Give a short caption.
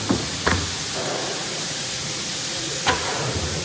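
Plastic sheeting wrapped around packed furniture panels rustling as it is handled, with a few sharp crackles over a steady hiss.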